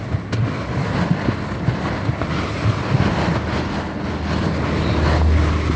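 Polystyrene foam balls rustling as a hand stirs through a container of them, a steady hiss with faint scattered ticks.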